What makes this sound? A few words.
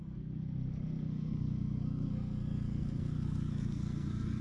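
outboard motor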